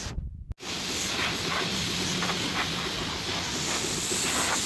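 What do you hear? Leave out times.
Gravity-feed paint spray gun hissing steadily with compressed air as it sprays paint.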